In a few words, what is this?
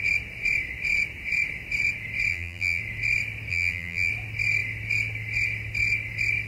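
cricket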